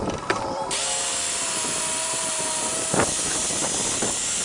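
A Porter-Cable corded circular saw starts about a second in and cuts through a wooden beam, running steadily for about four seconds.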